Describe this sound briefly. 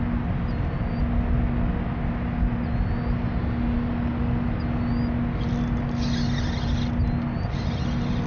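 Steady hum of a boat motor throughout.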